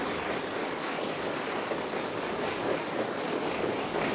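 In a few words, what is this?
noise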